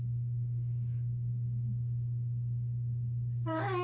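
A steady low hum, unchanging throughout, with a woman's voice breaking in near the end.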